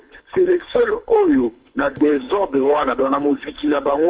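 Speech only: a person talking steadily, sounding narrow and thin as if over a telephone line.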